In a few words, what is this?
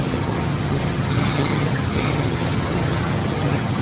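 insect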